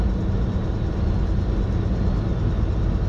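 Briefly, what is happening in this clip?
Semi-truck engine and tyre noise heard inside the cab while cruising at highway speed: a steady low rumble.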